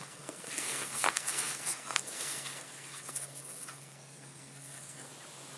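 Close rustling and crackling with a few sharp clicks, loudest in the first couple of seconds and then fading to a light rustle, over a low steady hum.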